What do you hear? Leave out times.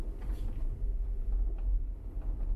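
Car driving slowly on a gravel dirt road, heard from inside the cabin: a steady low road and engine rumble with scattered small ticks and knocks throughout.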